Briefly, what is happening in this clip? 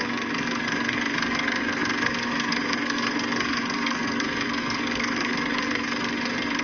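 A steady machine-like hum and whirr, unchanging throughout.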